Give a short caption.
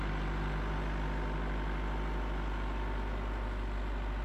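Ursus 5314 tractor's diesel engine running steadily close by as the tractor slowly pulls a trailer loaded with hay bales.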